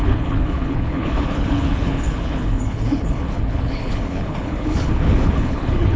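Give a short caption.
Wind buffeting and road rumble on a bicycle-mounted camera riding along a paved street, a steady fluttering low rumble that swells in places.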